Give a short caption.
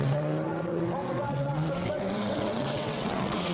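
Several autocross cars' engines racing together on a dirt track, loud and continuous. The revs rise and fall over and over as the cars accelerate, shift and back off for the corners.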